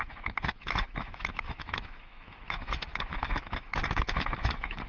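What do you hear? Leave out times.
Mountain bike rattling and clattering as it rides over a rocky, gravelly trail, the tires crunching on loose stones.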